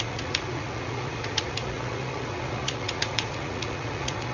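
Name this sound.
phone typing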